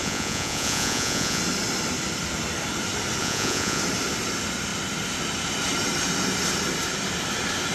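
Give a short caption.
Freight train of container flat wagons rolling past at close range: a steady rumble and rush of wheels on rail.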